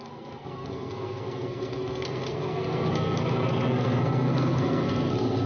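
Dapol model Class 68 locomotive's Coastal DCC sound decoder playing a deep, bass-heavy diesel engine sound through an EM2 speaker. It grows louder as the model passes close by about three and a half seconds in, then eases off, with light clicks from the wheels on the track.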